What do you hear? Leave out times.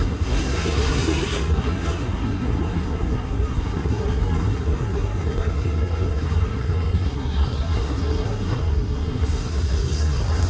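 Container freight train rolling steadily past, a continuous low rumble from the flatcars' wheels on the rails.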